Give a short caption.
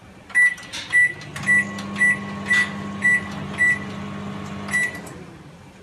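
LG microwave oven being set: a thump as the door shuts.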